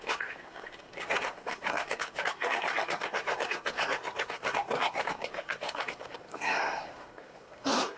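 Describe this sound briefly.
Carton of thick coconut milk being shaken over a skillet.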